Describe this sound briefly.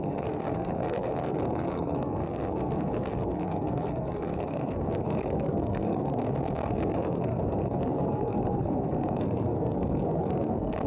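Wind rushing over an action camera's microphone on a moving road bike, mixed with tyre and road noise and frequent clicks and knocks from bumps.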